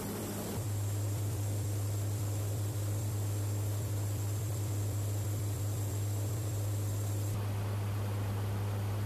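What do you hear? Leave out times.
Cabin noise of a KC-130J Super Hercules: its four turboprop engines and propellers running with a loud, steady low drone and rushing noise.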